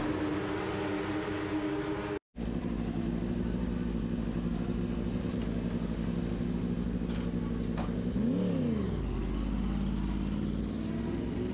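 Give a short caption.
Yamaha YZF-R1 superbike engine running in the pit lane.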